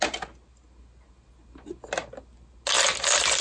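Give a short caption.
A few knocks and clatters.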